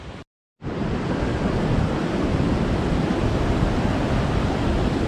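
Steady rush of falling water from a waterfall, with some rumble of wind on the microphone. A moment of dead silence at a cut just before it begins.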